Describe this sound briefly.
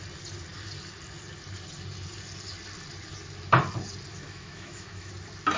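Sliced onions sizzling in hot oil in an aluminium pot, a steady frying hiss.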